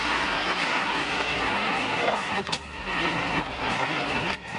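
Vehicle engine idling steadily, dipping briefly twice.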